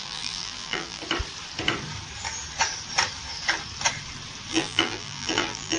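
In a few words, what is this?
whisk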